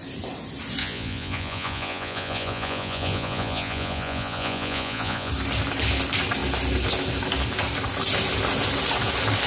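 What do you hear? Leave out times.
Alu vadi slices deep-frying in hot oil in a kadhai.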